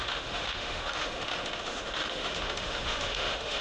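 Brompton folding bicycle rolling along a gravel towpath: steady tyre crunch and a scatter of small rattles from the bike, over a low wind rumble on the microphone.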